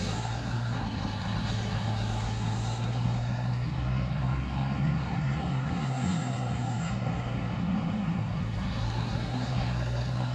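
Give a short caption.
Oliver farm tractor engine running steadily as the tractor is driven.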